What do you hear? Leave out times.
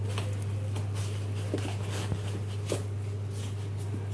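Cardboard kettle carton and its paper inserts being handled, with scattered light rustles and taps over a steady low hum.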